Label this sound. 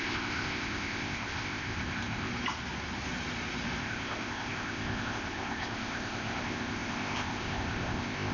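rail grinder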